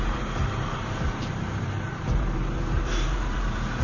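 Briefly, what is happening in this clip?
Kubota B2261 compact tractor's three-cylinder diesel engine running steadily as the tractor drives off.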